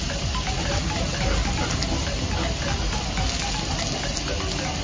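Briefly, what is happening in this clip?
Shami kebab patties shallow-frying in bubbling oil on a flat griddle pan: a steady sizzle with fine crackles and spits.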